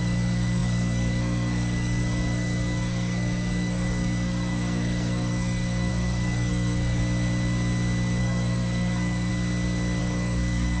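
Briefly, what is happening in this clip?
Steady low electrical mains hum with a faint hiss and a thin, steady high-pitched tone over it.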